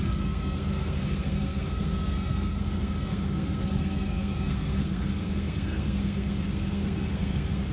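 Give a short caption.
Helicopter engine and rotor heard on board in flight: a loud, steady drone with a low hum and a thin steady whine above it.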